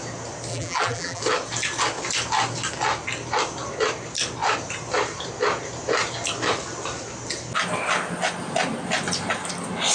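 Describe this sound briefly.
Close-up chewing of ramen noodles.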